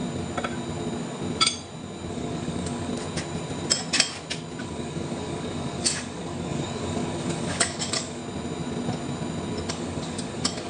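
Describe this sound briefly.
Scattered sharp metal clinks of a wrench and hand tools against the steel jaws of a large lathe faceplate as a heavy flange is clamped and trued.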